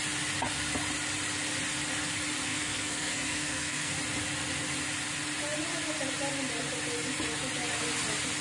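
Chopped onion and cabbage sizzling in hot oil in a frying pan, a steady hiss, stirred with a wooden spatula toward the end. A single click comes about half a second in.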